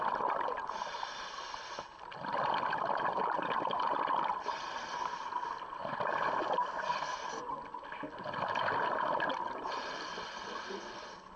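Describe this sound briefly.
Scuba diver breathing through a regulator underwater.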